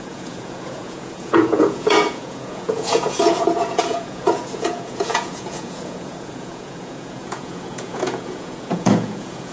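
Metal bread-maker pan being handled: a couple of knocks about one and a half seconds in, a run of light clinks and rattles over the next few seconds as the braided dough is set into it, and one sharper knock near the end.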